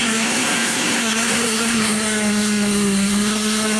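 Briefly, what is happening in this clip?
John Deere Pro Stock pulling tractor's turbocharged diesel engine at full throttle under the load of the sled.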